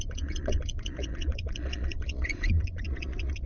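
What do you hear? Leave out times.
Barn owls calling in a nest box.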